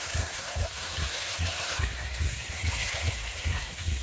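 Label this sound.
fountain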